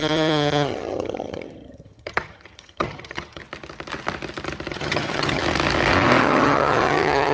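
Chainsaw running in a cut, then let off about half a second in, its engine note sliding down and dropping away. Sharp cracks and snaps follow, building into a rising rushing crackle near the end as the felled tree's hinge wood breaks and the tree starts to fall.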